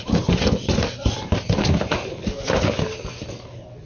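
Red latex balloon being grabbed, squeezed and batted by a capuchin monkey: a quick run of short rubbery squeaks, rustles and soft knocks for about three seconds, then quieter.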